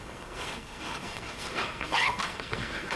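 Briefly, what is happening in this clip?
A zipper on a Sitka Fanatic fleece hunting bib being worked.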